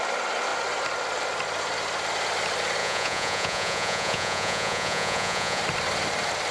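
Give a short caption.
John Deere LA130 lawn tractor's engine idling steadily on its first run after sitting outside all winter, running well on non-ethanol gas. Wind noise on the microphone throughout.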